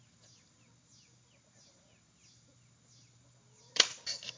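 A staple gun fires once about four seconds in, driving a staple through wire mesh into a wooden frame with a sharp snap. Two lighter clacks follow within half a second.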